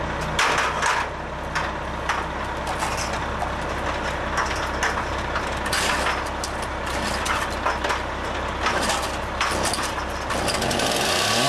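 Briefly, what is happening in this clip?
Steady low running of a fire truck's idling diesel engine.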